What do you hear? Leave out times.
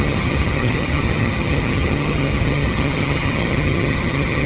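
Steady drone of a jump plane's propeller engine in flight, mixed with wind rushing past the open cabin door.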